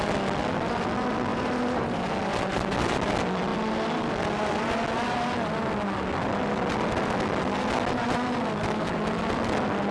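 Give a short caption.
Electric motors and propellers of an FPV drone humming in flight, the pitch wavering up and down with the throttle.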